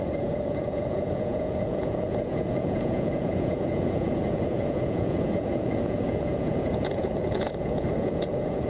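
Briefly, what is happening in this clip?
Loud wind rush on the camera microphone and tyre noise from an electric bicycle riding along a paved street.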